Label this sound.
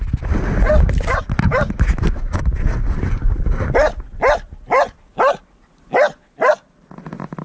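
dog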